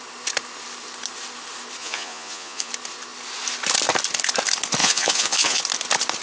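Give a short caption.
Freshly caught ripus (vendace) flapping among other fish in a bucket.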